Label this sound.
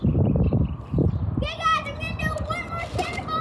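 child voice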